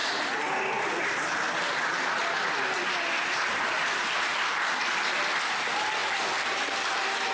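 Audience applauding, a dense steady clapping with some cheering voices mixed in.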